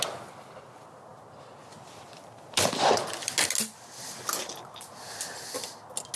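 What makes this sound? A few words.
shotgun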